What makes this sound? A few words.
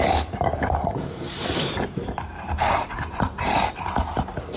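dog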